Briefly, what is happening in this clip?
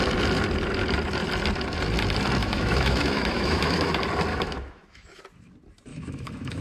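Hand-cranked wooden rod binder being turned, winding thread tight around a freshly glued split-bamboo fly-rod blank.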